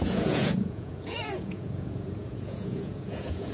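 A kitten under two weeks old gives one short, thin mew about a second in, its pitch rising then falling. Before it, in the first second, comes a louder rustling from the kittens being handled on cloth.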